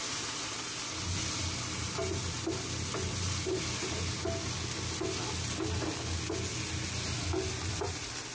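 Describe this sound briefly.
Chopped onion, garlic and tomato sizzling in hot oil in a granite-coated pan while being stirred, with frequent light scrapes and taps.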